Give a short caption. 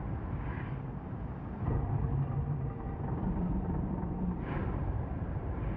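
The Mirage volcano show's gas fire effects and soundtrack.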